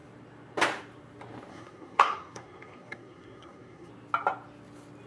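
Clear hard-plastic trading card case being opened and its lid pulled off: a few sharp plastic clicks and knocks, the loudest a couple of seconds in, with a quick double click later.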